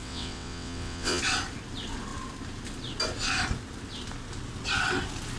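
Metal spatula stirring boiled rice into fried shredded vegetables in a wok, scraping the pan in a few short strokes about two seconds apart: mixing the rice through to make fried rice.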